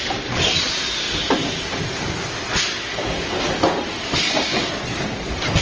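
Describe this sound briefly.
Automatic piston filling line running.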